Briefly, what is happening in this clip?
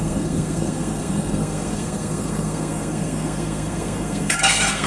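Workover rig's engine and drawworks running steadily as the traveling block is lowered.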